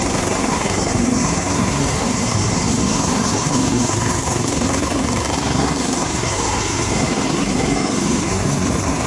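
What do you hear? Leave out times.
Helicopter's turbine engine and rotor running steadily on the ground: a low hum with a thin, steady whine over it.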